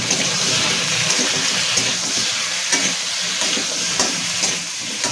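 Cut vegetables (potato, pointed gourd, pumpkin) sizzling in hot oil in a metal kadai while a metal spatula stirs and turns them. A few sharp clicks of the spatula against the pan come through the steady frying hiss.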